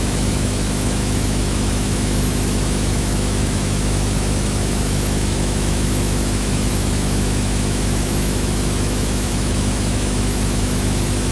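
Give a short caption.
Steady hiss with a low electrical hum: the noise floor of an old film transfer with no soundtrack. Nothing from the trains on screen is heard.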